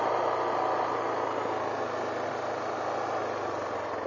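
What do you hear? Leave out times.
Yamaha Kodiak 450 ATV's single-cylinder engine running steadily under way, with tyre noise on a gravel road.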